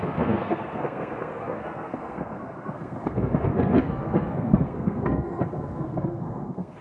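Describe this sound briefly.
Thunder.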